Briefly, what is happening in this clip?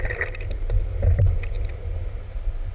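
Muffled, low rumbling water noise picked up by a camera in a waterproof housing held under the sea surface, with a few brief knocks.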